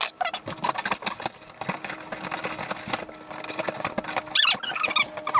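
Scissors cutting through the packing tape and cardboard of a box: a quick, irregular run of snips and scrapes, with the cardboard flaps rustling as they are pulled open.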